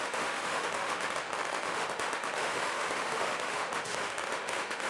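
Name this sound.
firecrackers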